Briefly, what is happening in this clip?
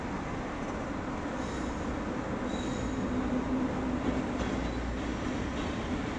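EF65 electric locomotive hauling Chiki 5200 flat wagons, approaching slowly over yard tracks.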